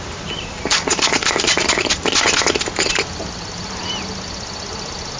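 Quick run of small clicks and rustles from makeup being handled, likely cosmetic cases being closed and opened and a lipstick put to the lips. The clicks fall from about a second in to just past three seconds, then the sound drops away to a faint steady high tone.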